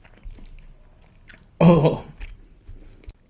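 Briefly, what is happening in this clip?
Close-miked chewing and wet mouth sounds of a man eating creamy chicken malai tikka, with small smacks and clicks throughout.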